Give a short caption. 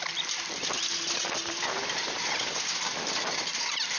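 Footsteps on the metal-plated deck and steps of a steel scaffolding footbridge: a quick run of sharp clanking strikes, with a few short squeaks.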